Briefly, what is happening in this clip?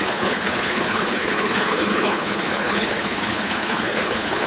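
Lionel O-gauge model steam locomotive and cars running on three-rail track: a steady rolling rush of metal wheels on the rails, with a faint motor hum that comes and goes.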